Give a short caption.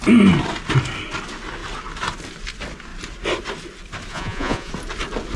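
A dog panting, with scuffing steps on a sandy, gravelly cave floor as a person crawls through a low doorway.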